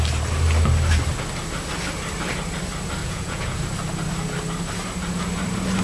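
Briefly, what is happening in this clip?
Alaskan Malamute puppies scrabbling and jostling, with many small clicks and scratches, while the adult malamute pants.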